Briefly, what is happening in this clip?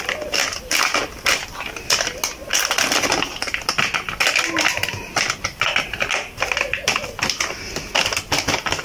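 A foil-lined sachet of whipped-cream powder crinkling and crackling in quick irregular bursts as it is shaken and squeezed empty over a plate.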